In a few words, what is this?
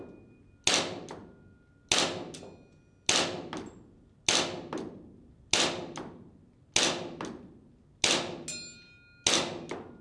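airsoft pistol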